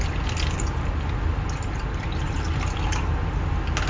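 Coconut milk poured from a plastic bag into a frying pan of fish in spice paste: a faint liquid trickle with scattered small crackles, and one sharper click near the end.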